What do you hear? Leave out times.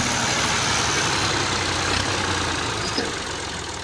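Massey Ferguson 240 tractor's three-cylinder diesel engine running as the tractor drives across sand.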